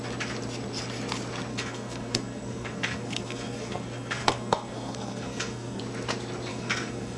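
A steady low hum with scattered small clicks and taps at irregular intervals, a few sharper ones about two and four seconds in.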